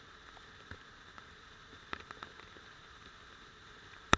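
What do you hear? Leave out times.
Waterfall spray falling on a head-mounted action camera: a steady hiss of water with a few sharp knocks on the camera.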